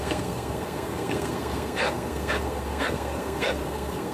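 Short scrapes and taps from handling a wooden-framed sand casting mold: fingers and sand scratching against the mold edge and frame, about six separate sounds, the loudest near the end, over a steady low hum.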